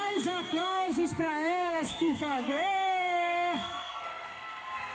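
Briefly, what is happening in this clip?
A voice calling out a string of long, drawn-out cheers whose pitch rises and falls, with a crowd cheering behind it.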